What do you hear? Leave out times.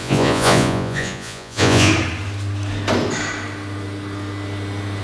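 Several clunks and knocks from the elevator's sliding doors.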